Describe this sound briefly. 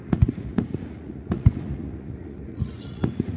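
Aerial firework shells bursting in a display: about ten sharp bangs at irregular intervals, over a continuous low rumble.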